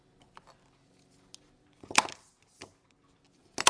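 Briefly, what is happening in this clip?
Silver bullion bars in hard clear plastic cases clicking and clacking as they are handled. There are a few separate sharp knocks.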